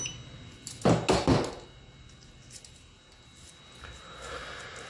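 Small objects handled on a hard tabletop: two or three sharp clicks about a second in, then faint soft rustling. A faint steady high tone runs underneath.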